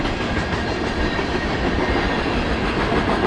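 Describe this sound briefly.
Freight train cars, mostly loaded centerbeam lumber flatcars, rolling steadily past at close range: the continuous noise of steel wheels running over the rails.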